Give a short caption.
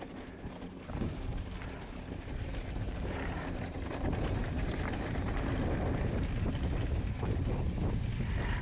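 Giant Fathom 2 hardtail mountain bike rolling fast over a rocky dirt trail: the tyres crunch on gravel, the bike knocks over bumps, and wind buffets the chest-mounted microphone.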